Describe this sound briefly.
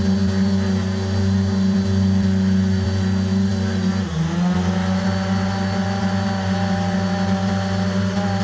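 Brushless motors and propellers of a ZLRC SG906 Pro quadcopter humming steadily in flight, heard close up from a GoPro mounted on the drone.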